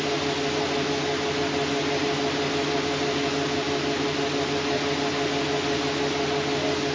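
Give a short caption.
Farm machinery running steadily at working speed: the John Deere 9670 STS combine's engine and unloading auger and the tractor engine, while corn pours into the grain cart.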